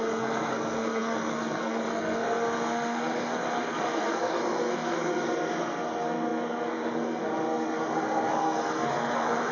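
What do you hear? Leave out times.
Claas Jaguar self-propelled forage harvester chopping maize, with a tractor running alongside: a loud, steady mechanical whine over engine noise.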